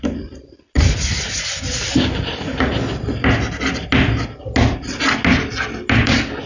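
Chalk writing on a blackboard: a run of short scratching strokes, starting after a brief silence about half a second in.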